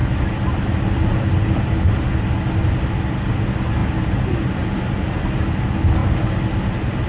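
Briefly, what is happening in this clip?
Airliner cabin noise while taxiing slowly on the ground: a steady drone and rumble from the jet engines at idle and the aircraft rolling over the taxiway.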